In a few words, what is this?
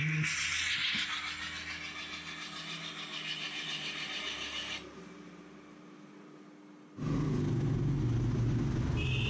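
alarm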